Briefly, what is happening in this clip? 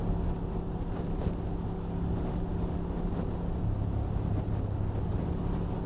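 Ducati Monster 620's air-cooled V-twin running steadily at cruising speed, with wind noise on the microphone.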